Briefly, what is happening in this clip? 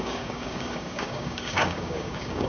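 Papers being handled and shuffled on a table in a quiet room: a few soft, irregular rustles and clicks.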